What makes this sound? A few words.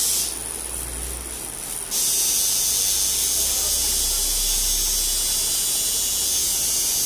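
tattoo machine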